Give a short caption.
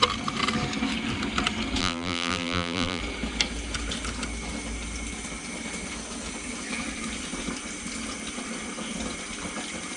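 Aquarium water running and bubbling steadily.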